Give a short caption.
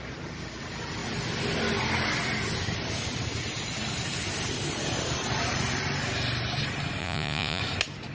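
Carbide (acetylene) gas-welding torch flame hissing and rushing steadily while it heats and welds the broken neck of a steel motorcycle exhaust pipe.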